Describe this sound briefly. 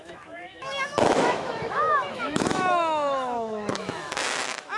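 Consumer fireworks going off.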